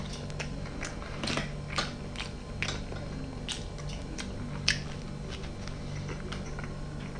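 Close-miked chewing of a spoonful of soft salad, with wet mouth clicks and smacks at irregular intervals, several a second.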